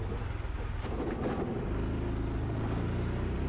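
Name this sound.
motorcycle engine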